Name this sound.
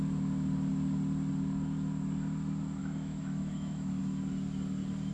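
motor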